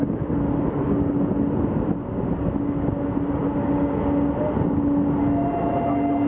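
A passenger train rolling slowly into a station, heard from an open carriage window: a steady running rumble with a low hum that breaks off every second or so. A fainter higher tone joins about five and a half seconds in.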